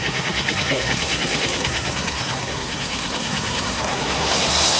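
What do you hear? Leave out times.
A small motor running with a rapid, even chugging.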